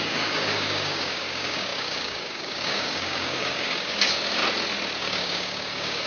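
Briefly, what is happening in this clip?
Toyota 3.5 forklift engine running, its revs stepping up and down again and again while it handles bales with its bale clamp. A few sharp knocks come through now and then.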